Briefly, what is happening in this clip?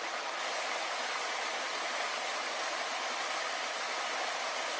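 Small forest stream running over rocks: a steady, even sound of flowing water.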